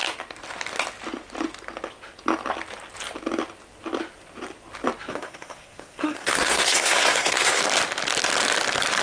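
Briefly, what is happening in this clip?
Crunchy dried rye bread sticks being chewed, with faint crackles from the snack packet.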